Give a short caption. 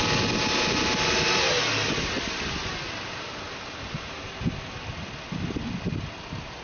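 Subaru Legacy B4 3.0R's EZ30 flat-six engine free-revved with the car standing.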